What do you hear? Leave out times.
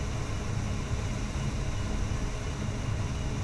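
Claas Jaguar 970 self-propelled forage harvester running under load while chopping standing corn for silage: a steady heavy low rumble of engine and machinery with a faint steady high whine above it.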